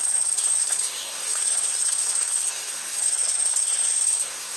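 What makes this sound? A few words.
insect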